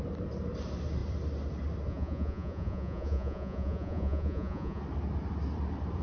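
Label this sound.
freight train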